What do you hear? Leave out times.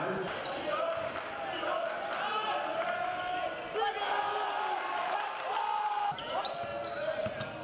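Sound of a basketball game in a gymnasium: continuous crowd voices and chatter, with a basketball bouncing on the court.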